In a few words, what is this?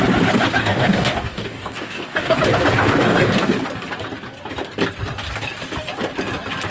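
pigeon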